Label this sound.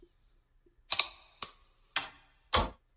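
clicks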